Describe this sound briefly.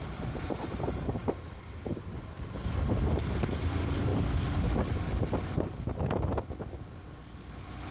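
Small motorcycle running at low speed, its engine mixed with wind rumbling on the microphone; the sound swells and fades several times.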